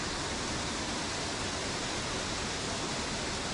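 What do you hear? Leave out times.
Small waterfalls pouring over rock ledges into a creek pool: a steady, even rush of falling water.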